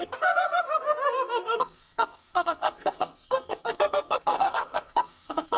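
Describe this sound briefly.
Men laughing hard in quick succession, in short pitched bursts.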